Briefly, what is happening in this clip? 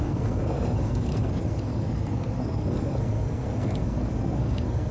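Steady cockpit noise inside a small business jet on short final: a low rumble of airflow and engines, with a few faint clicks.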